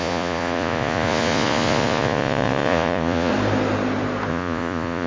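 Motor vehicle on a wet road: a steady engine drone with tyres hissing through the water, the hiss loudest from about one and a half to three seconds in.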